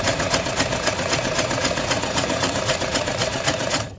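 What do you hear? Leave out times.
Jones M949 vintage sewing machine sewing a zigzag stitch, running fast with a rapid, even needle clatter.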